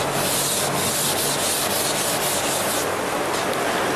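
Chalk writing on a chalkboard: a faint run of short scratching strokes lasting about two and a half seconds.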